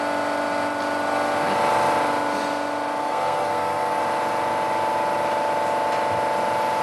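Compression testing press running with a steady whir and hum made of several held tones, swelling slightly about one and a half seconds in, while it loads a rammed earth test sample.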